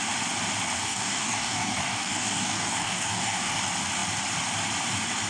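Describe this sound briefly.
Steady rush of a rain-swollen creek pouring over a small concrete spillway, churning into whitewater.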